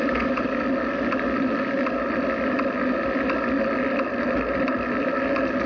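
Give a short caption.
Steady droning hum with wind and rolling noise, picked up by a camera mounted on a bicycle riding at a constant pace; the level and pitch stay even throughout.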